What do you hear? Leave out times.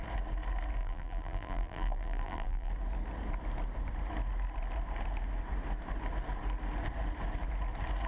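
Steady rumble and hiss of a bicycle rolling fast along a gravel forest track, heard from a camera on the bike: tyre noise on the gravel mixed with wind on the microphone.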